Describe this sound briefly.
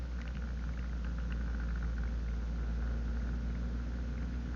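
Car interior driving noise.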